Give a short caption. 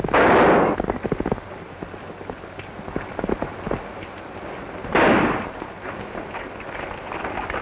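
Gunshots on an old film soundtrack.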